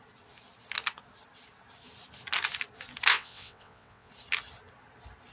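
Clear plastic gloves crinkling and rubbing against a plastic supplement bottle as it is turned in the hands: four short crackling rustles, the loudest a little past halfway.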